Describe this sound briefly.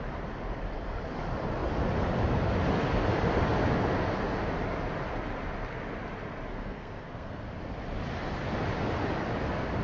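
Small waves breaking and washing up a sandy beach, the surf rising and falling in slow swells several times.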